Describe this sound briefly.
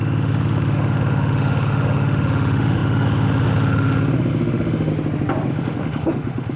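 Kubota EA6 single-cylinder diesel engine running steadily.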